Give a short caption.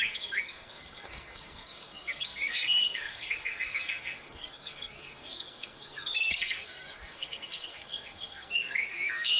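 Several small songbirds chirping and singing at once, a continuous chorus of overlapping short calls and rapid trills.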